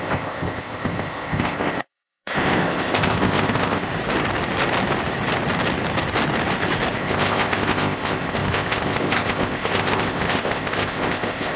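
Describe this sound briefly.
Running noise of a moving passenger train heard from an open door or window: wheels on the rails and rushing air, with wind on the microphone.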